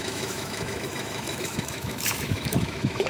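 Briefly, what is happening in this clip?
Water sounds from a paddled canoe: paddle strokes and trickling water, with irregular low thumps throughout.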